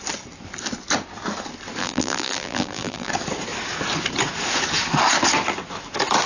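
Fingers scratching and tapping on a cardboard box while picking at packing tape, with short tearing rasps as the tape is peeled up off the cardboard about four and a half to six seconds in.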